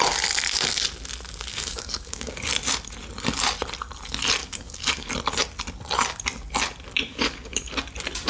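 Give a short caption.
Close-miked chewing of a crispy Monte Cristo sandwich.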